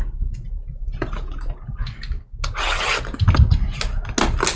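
A shrink-wrapped box of trading cards being handled and opened: light clicks and rubbing, then from about two and a half seconds in the crackle of the plastic wrap being torn and crinkled, with sharp clicks.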